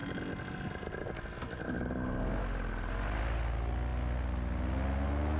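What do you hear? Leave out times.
Paramotor engine running, mixed with rushing wind, as the wing comes overhead.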